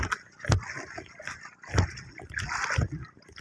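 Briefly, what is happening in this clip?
Sea water splashing and sloshing against the hull of a small wooden outrigger canoe, broken by several sharp knocks and thumps at irregular intervals.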